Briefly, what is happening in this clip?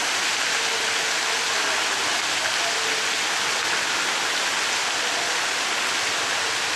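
Steady rushing water, an even splashing hiss that does not rise or fall.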